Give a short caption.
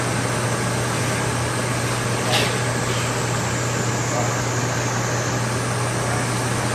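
Steady low mechanical hum, with a few faint sharp ticks.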